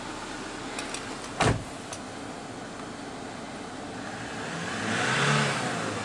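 Kia Bongo III truck's engine idling, heard from inside the cab, then revved once in neutral to about 3,500 rpm and let fall back near the end. A single sharp knock about one and a half seconds in.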